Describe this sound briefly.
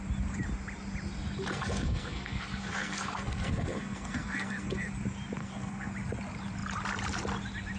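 Ducks on a pond giving scattered short calls over an uneven low rumble and a steady low hum, with a few brief knocks.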